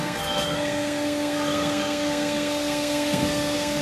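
CNC exhaust-pipe bending machine running with a steady hum and a higher whine over it.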